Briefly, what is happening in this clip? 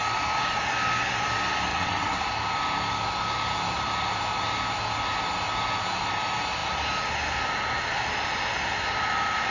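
Drill Master heat gun running steadily: a rush of blown air with a steady high whine.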